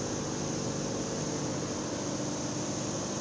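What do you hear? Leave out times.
Processing-mill machinery running steadily: a continuous hum with several steady tones under an even rushing noise.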